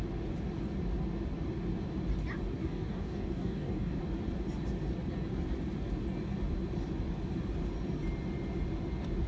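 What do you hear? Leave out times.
Steady low rumble inside an airliner cabin as the plane taxis: the jet engines running at taxi power and the aircraft rolling along the taxiway.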